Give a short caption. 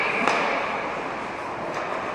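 Ice hockey skates scraping and carving on rink ice, with sharp clacks of sticks and pucks now and then.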